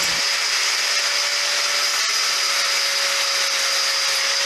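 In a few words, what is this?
power tool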